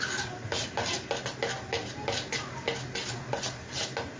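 Steel spoon stirring gram-flour (besan) batter in a stainless steel bowl, clinking against the side of the bowl about four to five times a second.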